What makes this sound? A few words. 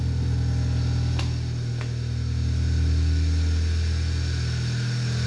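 car engine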